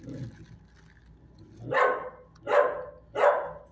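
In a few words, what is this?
dog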